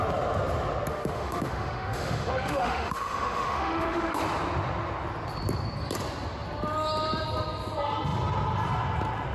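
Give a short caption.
Pickleball rally: sharp, irregularly spaced pops of paddles striking a plastic ball and the ball bouncing on a hardwood court, with short high squeaks of sneakers on the floor, in a large gym.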